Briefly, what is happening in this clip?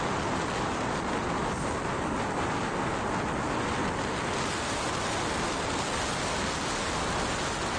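Loud, steady wind rush on the microphone of a moving motorbike, with the bike's running engine and road noise underneath.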